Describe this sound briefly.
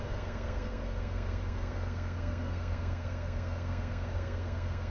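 Diesel engine of a 1977 Mercedes 206D (Hanomag-Henschel) van running steadily while driving, heard from inside the cab as a deep, even drone.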